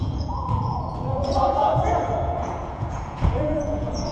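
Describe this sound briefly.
Basketball bouncing on a hardwood gym floor, with sneakers squeaking and players calling out indistinctly, echoing in a large hall.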